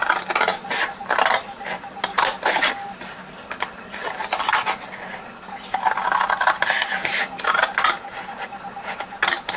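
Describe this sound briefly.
Scissors cutting slits into cardstock: crisp snips coming in several short runs, with brief pauses between them.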